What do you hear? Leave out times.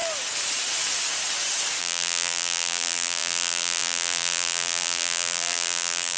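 Steady, loud hiss of many pyrotechnic fountains burning together on a spinning Maltese ground-firework wheel.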